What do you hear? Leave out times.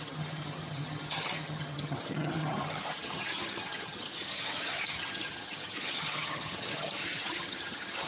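Kitchen tap running into a stainless-steel sink while a frying pan is scrubbed.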